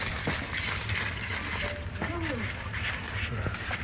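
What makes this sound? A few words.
film reel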